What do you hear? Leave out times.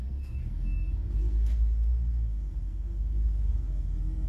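Scania CN270UB city bus heard from the driver's cab: the diesel engine pulls away and accelerates, its pitch rising and falling again and again as the automatic gearbox goes through the gears, over a steady low road rumble.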